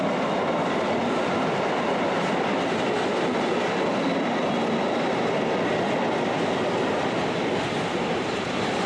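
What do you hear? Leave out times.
Loaded container wagons of a long intermodal freight train rolling past on the rails.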